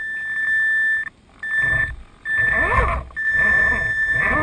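Electric RC crawler's motor and speed controller whining. A steady high tone starts and stops about four times, with the motor's pitch sweeping up and down as the throttle is worked.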